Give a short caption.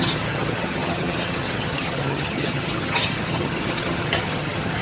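Close-up eating sounds of rice eaten by hand from a steel plate.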